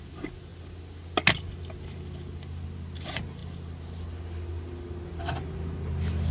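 Thin stream of old gear oil trickling from a golf-cart transaxle drain hole into a cut-open plastic pop bottle, under a steady low hum that swells toward the end, with a few light clicks as the bottle and tool are handled.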